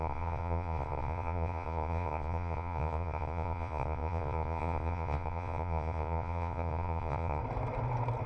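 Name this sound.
wind noise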